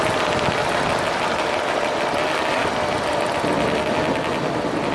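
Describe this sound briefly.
Moped engine running steadily during a ride, a continuous engine note that wavers slightly in pitch over road and wind noise.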